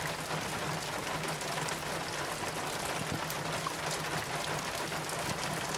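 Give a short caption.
Steady rain falling, with rainwater running and dripping down a metal rain chain.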